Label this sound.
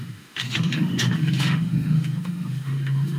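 background noise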